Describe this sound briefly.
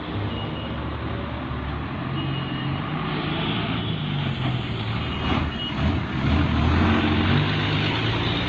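Buses' diesel engines running and pulling away close by, the engine note rising and falling.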